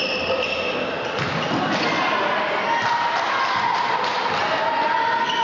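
Basketball game in a gym: spectators shouting and cheering, louder from the moment a free throw is released, over the thuds of the ball bouncing on the wooden court.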